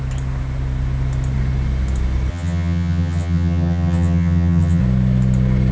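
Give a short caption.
Computer mouse clicking about a dozen times, each click a quick press-and-release pair, as calculator-emulator keys are entered one by one. Underneath, the low hum of a vehicle engine grows steadily louder.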